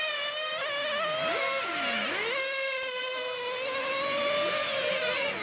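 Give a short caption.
Several combustion-engined radio-controlled racing cars lapping a circuit, their small two-stroke engines overlapping in a high-pitched whine that constantly rises and falls as the cars accelerate down the straights and back off into the corners.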